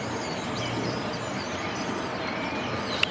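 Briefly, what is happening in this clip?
Outdoor background noise with a low steady hum and small birds chirping here and there.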